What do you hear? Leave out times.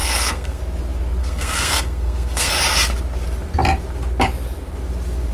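A folding knife's blade, a copy of the Spyderco Sub-Hilt Vallotton, slicing through a sheet of paper in a sharpness test: four short hissing cutting strokes.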